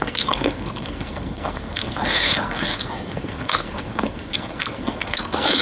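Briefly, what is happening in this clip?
Close-up eating sounds: chewing and wet mouth smacks, with squelches from bare fingers mixing rice and smoked pork on the plate.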